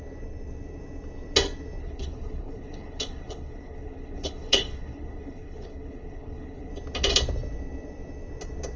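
Irregular light clicks and taps of small parts and hand tools being handled during assembly of a 3D printer kit, with three louder knocks about one and a half, four and a half and seven seconds in, over a low steady hum.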